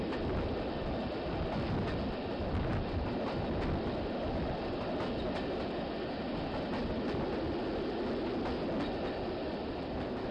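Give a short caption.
Train running at speed, heard from an open coach window: wheels on the rails and rushing air, with the Class 66 diesel locomotive's GM two-stroke V12 engine working under power.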